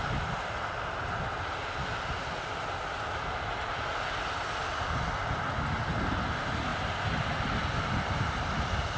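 Case IH 9230 combine harvester's diesel engine and threshing machinery running steadily under load while cutting wheat: a constant mid-pitched drone over a low rumble that swells a little past the middle.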